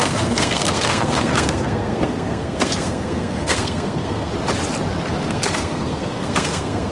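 Slow footsteps on woodland ground, roughly one step a second, faint over a quiet outdoor hush.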